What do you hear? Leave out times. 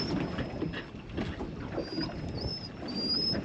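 Irregular knocks and rustles of handling aboard a small boat, over a steady low rumble of water and wind. A small bird repeats short, high, rising whistles throughout.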